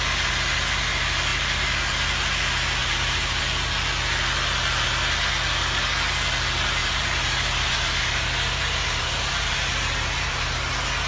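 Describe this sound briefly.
Steady drone of a pressure washer's engine under the hiss of water spraying from a ball-valve rinse hose. Both step up abruptly.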